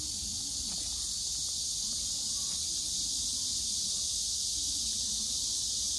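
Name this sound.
insects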